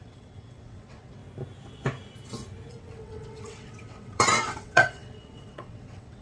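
A spoon clinking and scraping against a bowl as idli batter is stirred, with light taps early on giving way to a loud scraping clatter and a sharp clink about four and a half to five seconds in as the dishes are handled.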